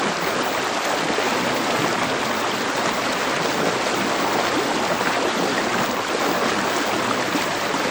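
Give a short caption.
Steady rushing water like a flowing stream, an even hiss with no breaks or changes.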